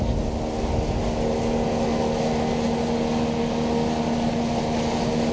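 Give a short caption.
Outboard motor of a wooden river longboat running steadily at cruising speed, a constant drone with water rushing along the hull.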